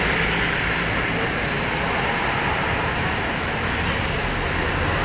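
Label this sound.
traffic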